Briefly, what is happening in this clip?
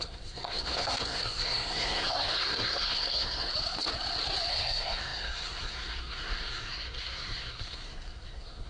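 Traxxas Slash 2WD radio-controlled truck's electric motor and drivetrain whining high, revving up and down in rising glides as it is driven.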